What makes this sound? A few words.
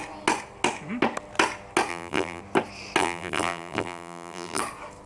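hammer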